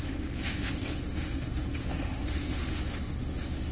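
Steady low rumble inside a car's cabin, with a few faint rustles.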